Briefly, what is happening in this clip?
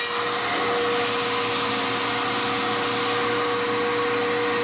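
Spindle moulder of a Casadei C41C combination machine running with a tenon cutter: a steady high-pitched whine.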